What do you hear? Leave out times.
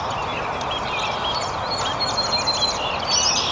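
Small birds chirping and calling in short, scattered notes over a steady background hum of outdoor noise.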